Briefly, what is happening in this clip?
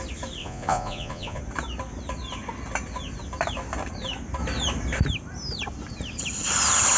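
Chicks peeping over and over in short, falling chirps.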